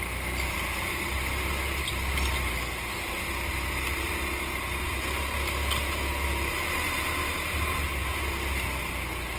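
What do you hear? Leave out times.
Racing go-kart running at speed on a lap, its drive note swelling and easing a few times with throttle, with a steady low rumble.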